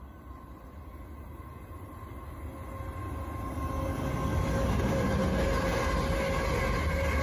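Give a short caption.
Class 444 Desiro five-car electric multiple unit passing.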